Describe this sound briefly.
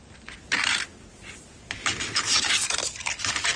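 Handling noise as polymer pistols are slid and set down on a flat surface, with the cardboard tags on their trigger guards rustling.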